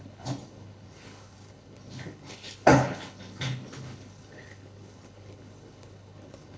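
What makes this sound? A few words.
pastry sheet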